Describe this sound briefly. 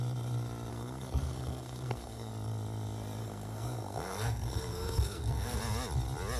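KTM 450 dirt bike's four-stroke single-cylinder engine, first running at a steady low speed.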